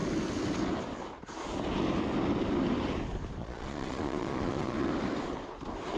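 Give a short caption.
The edge of a Coiler Nirvana alpine snowboard carving groomed snow in linked turns.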